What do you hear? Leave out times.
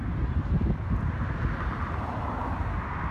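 Road traffic running past steadily, its hiss swelling a few times as vehicles go by, over a heavy low rumble of wind on the microphone.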